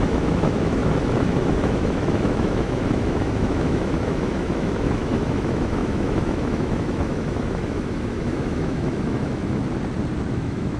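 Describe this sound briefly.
Ducati Monster S4's V-twin engine running at steady road speed, heard close up from the radiator cap, mixed with constant wind and road rush.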